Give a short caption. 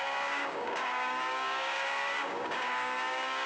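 Kawasaki Ninja H2R's supercharged inline-four running under load on a dyno.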